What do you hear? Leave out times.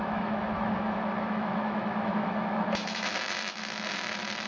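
Electric arc welding on an ATV frame.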